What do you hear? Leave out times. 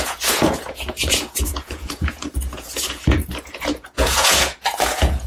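A plastic-covered diamond painting canvas with its paper backing being handled and rolled backwards to flatten it: irregular crinkling and rustling of plastic film and paper, with occasional thumps against the table.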